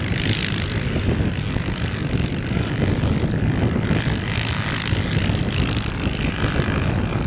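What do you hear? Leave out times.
Yamaha Ténéré adventure motorcycle engines running and revving as the bikes ride through sand, with an even rushing noise over them.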